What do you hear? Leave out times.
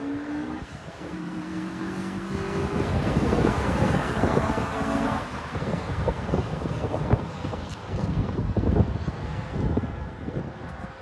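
Street-legal drag cars accelerating down the drag strip, their engines revving up in steps through the gear changes.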